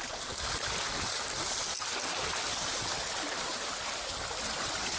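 Wind buffeting the microphone over lake waves washing against breakwater rocks: a steady rushing noise with an uneven low rumble.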